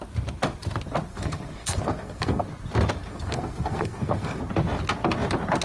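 Footsteps on the wooden planks of a pier, a run of irregular knocks and thuds at walking pace, about two strong ones a second.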